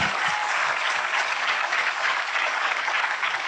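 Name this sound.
audience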